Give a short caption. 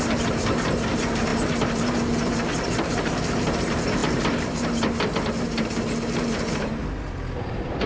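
Skid steer running under load with its Rockhound power rake attachment turning through the soil: a steady engine drone with a constant hum and scattered clatter.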